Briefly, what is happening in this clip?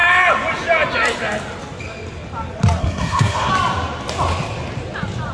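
Doubles badminton rallies in a large indoor hall: repeated sharp racket strikes on the shuttlecock and quick footwork on the court, with a few short shoe squeaks and voices echoing in the hall.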